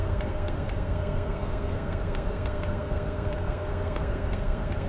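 Irregular light clicks of a computer mouse as digits are drawn on screen, over a steady low electrical hum.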